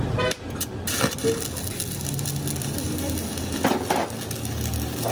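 A motor vehicle's engine running with a steady hum, broken by several sharp knocks.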